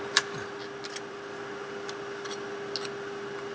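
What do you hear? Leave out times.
Light metallic ticks and scrapes of a screwdriver prying at a connecting rod cap and its bearing on a Toyota 5S-FE crankshaft. The bearing is heat-welded to the cap after the engine was run without oil.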